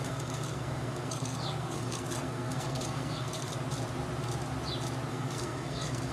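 Straight razor scraping through lathered stubble in short strokes, a dry crackling rasp, over a steady low background hum.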